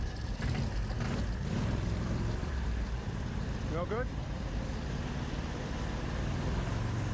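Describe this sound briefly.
Engine of an Argo 8-wheel-drive amphibious ATV running under load as it is driven along a muddy track.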